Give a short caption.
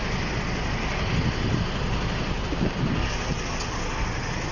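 MAN TGS 21.400 truck's diesel engine idling: a steady low rumble at an even level.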